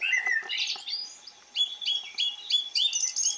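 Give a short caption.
Several songbirds singing: a busy chorus of chirps and short whistled phrases, with a high, buzzy trill repeated several times.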